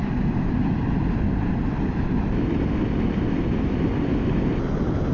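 Wind buffeting the microphone: a steady, loud low rumble of noise with no pitch or rhythm.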